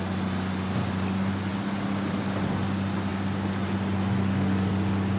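Fast muddy floodwater rushing through a river channel narrowed by steel sheet piles, over a steady low mechanical hum.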